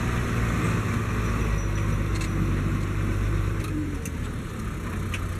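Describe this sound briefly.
Case IH 1056 XL tractor's six-cylinder diesel engine running steadily, heard from inside the cab.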